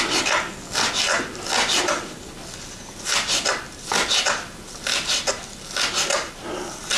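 Kitchen knife chopping food on a cutting board: quick strokes in groups of two or three, with short pauses between the groups.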